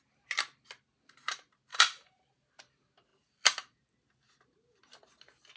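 Sharp clicks and snaps from a red fire alarm pull station being handled and opened: four loud clicks spread over about three seconds, with a fainter one between them.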